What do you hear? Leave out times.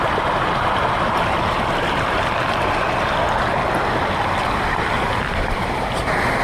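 Floodwater rushing steadily over a flooded path, a continuous even wash of flowing water.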